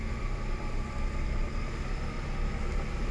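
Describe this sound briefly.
ATV engine running under way, heard from the machine being ridden.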